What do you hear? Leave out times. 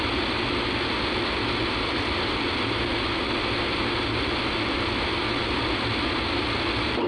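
Steady hiss and hum of line noise on a telephone conference-call recording, even and unchanging, with no voice over it; the recording's sound quality is poor.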